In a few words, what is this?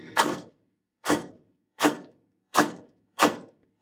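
pistol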